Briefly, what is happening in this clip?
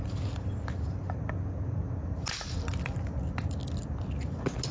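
Flintknapping on a rhyolite biface: intermittent scraping and clicking of stone on stone as the edge is abraded with a hammerstone.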